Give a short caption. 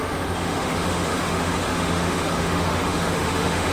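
Diesel multiple-unit railcars running steadily.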